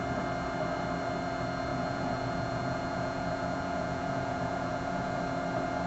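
Solidoodle 2 3D printer's Z-axis stepper motor whining steadily as it slowly lowers the print bed to its lowest position at the end of the print. It is an even hum made of several held tones.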